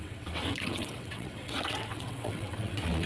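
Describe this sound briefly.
Black plastic spatula stirring a coconut-milk curry in a nonstick wok: faint wet sloshing of the sauce with a few light clicks and scrapes.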